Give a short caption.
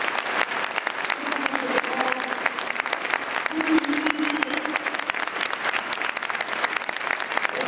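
Audience applauding steadily, with a few short voices over the clapping.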